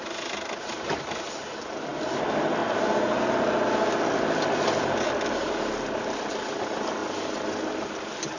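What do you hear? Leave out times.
A 4x4's engine heard from inside the cab while it drives over soft sand dunes. The engine note swells and its pitch rises and falls.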